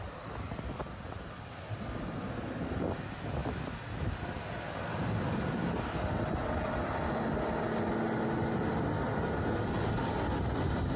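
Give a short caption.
2013 John Deere 9460R four-wheel-drive tractor's Cummins 15-litre six-cylinder diesel running as the tractor drives past.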